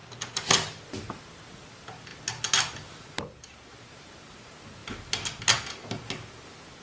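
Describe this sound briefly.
Scattered plastic clicks and knocks as a PLC's back cover is pressed into place and the unit is handled on a wooden desk.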